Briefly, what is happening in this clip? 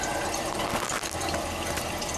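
Sulfur dioxide refrigerant boiling out of the oil in a GE CK26 Monitor Top's compressor dome as the gas is vented through a disposal hose: a faint, steady bubbling with small drips and ticks.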